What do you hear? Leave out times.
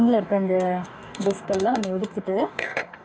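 A person's voice talking in short phrases.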